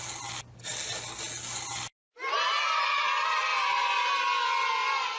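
Scratching of a pen drawing on paper for about two seconds, with a short break just under half a second in. Then a crowd of children cheering for about four seconds, louder than the scratching, which fades out at the end.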